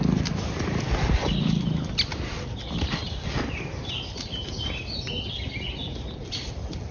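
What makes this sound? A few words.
dog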